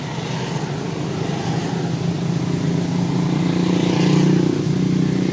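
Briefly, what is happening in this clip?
A motor vehicle engine running steadily, swelling and easing a little.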